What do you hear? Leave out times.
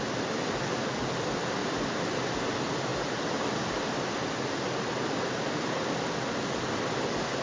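Steady rushing noise with no breaks and no change in level.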